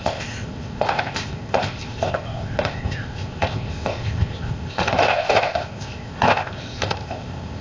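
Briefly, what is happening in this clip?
Frontón rally: sharp knocks of a small ball struck by rackets and slapping off the concrete wall and court. The knocks come in runs of several cracks.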